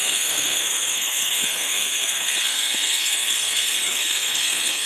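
Stovetop pressure cooker whistling: a loud, steady hiss of steam escaping under the weight valve, starting suddenly and cutting off suddenly. This is the third whistle, the cue that the rice is cooked and the stove can be turned off.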